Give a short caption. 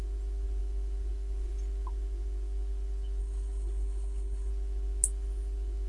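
Steady electrical hum in the recording, a low drone with a few held tones above it, and a few faint clicks.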